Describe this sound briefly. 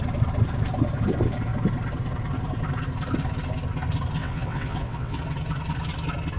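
CC 201 diesel-electric locomotive pulling a departing passenger train, its engine running with a steady low drone.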